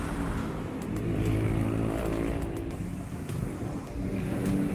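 Passing road traffic: motor vehicle engines going by and accelerating, one engine's pitch climbing near the end.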